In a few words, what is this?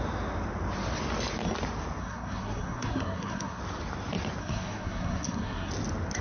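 plastic clips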